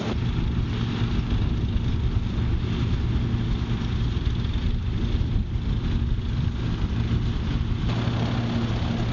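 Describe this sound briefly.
Vintage John Deere 630 combine running while it harvests wheat: a steady engine drone with the noise of the working machinery, its pitch shifting slightly a few times.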